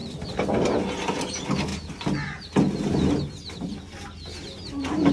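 Birds chirping in a quick, steady series of short high calls, with fowl clucking among them. A few knocks and scrapes come from an evaporative air cooler being moved into place.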